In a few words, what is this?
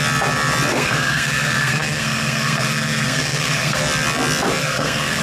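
hair clippers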